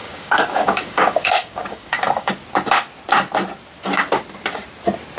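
Wooden box panels knocking and clicking against each other as they are pushed into their housing joints for a dry assembly: a string of irregular light wooden knocks, about a dozen.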